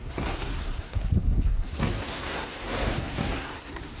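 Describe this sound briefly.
Wind buffeting an action-camera microphone, with plastic rubbish bags rustling as they are pushed about and a pillow is pulled from a metal skip.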